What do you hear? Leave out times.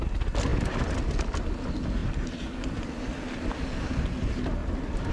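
Wind buffeting the microphone over the rumble of a Polygon Siskiu T7 mountain bike's tyres rolling on a dirt trail, with scattered clicks and rattles from the bike.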